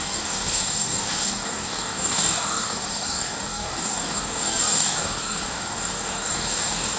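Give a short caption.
Helicopter running on the ground with its turbine engine and main rotor turning.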